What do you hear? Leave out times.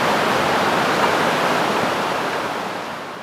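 Steady rush of running water from a stream.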